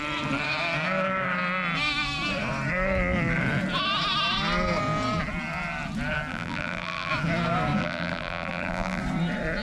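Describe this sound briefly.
A flock of ewes and lambs bleating constantly as it moves, many calls overlapping, the lambs' high cries mixed with the ewes' lower bleats.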